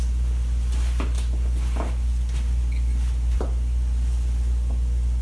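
A steady low electrical hum, with a few faint clicks and taps as small plastic parts of a disassembled infrared thermometer are handled and passed between hands.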